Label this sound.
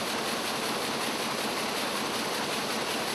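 noise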